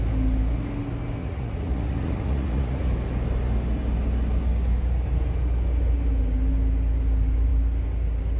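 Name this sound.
crane engine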